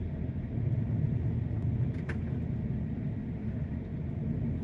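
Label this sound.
airliner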